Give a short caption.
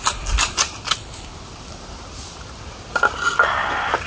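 Sharp clicks and cracks from a bone being worked with a Victorinox Alox pocket knife.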